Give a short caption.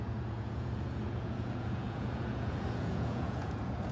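City bus diesel engine with street traffic.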